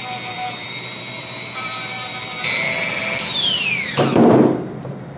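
Handheld rotary tool with a sanding drum running with a steady whine while cleaning up a small copper steam-dome cap. The whine gets louder about two and a half seconds in, then falls in pitch as the motor is switched off and spins down. A short thud comes, the loudest moment, as it stops.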